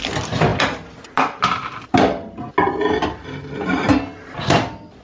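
Kitchen handling sounds: a run of sharp knocks and clinks of a plate and its lid, with a little rustling of a plastic food packet, as a covered plate is set into a microwave oven. The loudest knock comes near the end.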